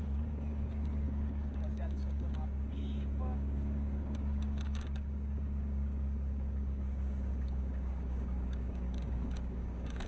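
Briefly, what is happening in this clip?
A VW Gol's engine heard from inside the cabin while driving.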